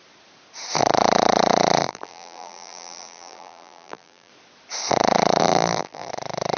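Pug snoring in its sleep: two loud snores about four seconds apart, the second breaking briefly and trailing into a shorter, softer one.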